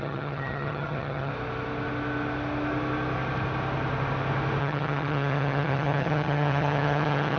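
Kaelble-Gmeinder DE 500 diesel-electric shunting locomotive running as it approaches slowly with a train of freight wagons; its steady engine hum grows steadily louder.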